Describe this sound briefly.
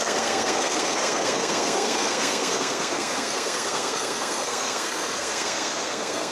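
Passenger cars of a steam excursion train rolling past close by, a steady rumble and rush of wheels on rail.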